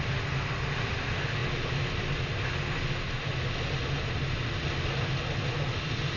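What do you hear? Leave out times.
Sport motorcycle engine running steadily at cruising speed, recorded from the bike itself, with wind rushing over the microphone.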